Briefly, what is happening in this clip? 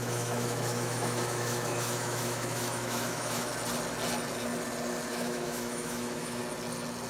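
Single-disc rotary floor machine running steadily, its green scrubbing pad spinning on a wet, soapy vinyl floor: a steady low motor hum with a broad scrubbing hiss.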